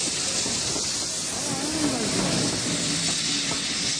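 Steady loud hiss of steam from a double-headed steam train passing close by: GWR Castle-class 4-6-0 No. 5029 Nunney Castle, then Somerset & Dorset Joint Railway 7F 2-8-0 No. 88.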